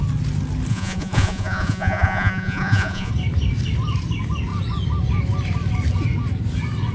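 A rooster crowing about one and a half seconds in, followed by a quick run of short repeated bird calls, about four a second, over a steady low background rumble.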